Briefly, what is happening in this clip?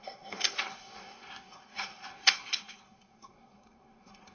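A woman crying hysterically in breathy, gasping fits that sound close to laughter.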